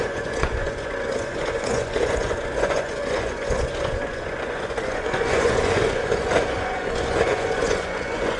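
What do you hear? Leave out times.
Electric hand mixer running steadily, its wire beaters clattering and scraping against a stainless steel bowl as they beat egg yolks into creamed butter and sugar.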